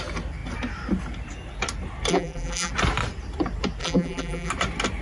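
Scattered light metallic clicks and small knocks at uneven intervals as nuts are handled and started by hand onto the mounting bolts of an airbag control module.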